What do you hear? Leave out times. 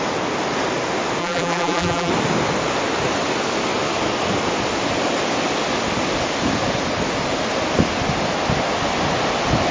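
Ocean surf breaking and washing up the beach.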